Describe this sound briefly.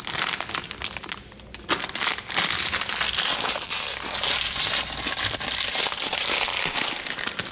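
Clear plastic bag crinkling and rustling as hands rummage through the loose screws and bolts inside it, searching for matching pieces.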